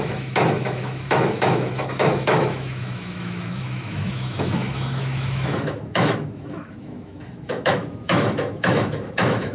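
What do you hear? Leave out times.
Hammer blows on the steel roof frame of a damaged excavator cabin as it is beaten straight.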